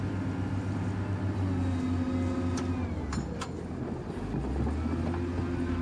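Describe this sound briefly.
SDLG wheel loader's diesel engine working steadily as it pushes rock and dirt with its bucket.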